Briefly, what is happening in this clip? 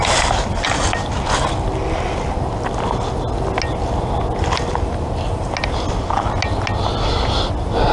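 Footsteps crunching and crackling through dry fallen leaves, as irregular sharp clicks and scrapes.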